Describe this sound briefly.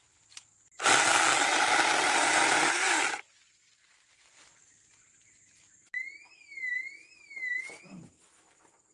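Cordless 4-inch mini electric chainsaw running and cutting through tree branches in four bursts.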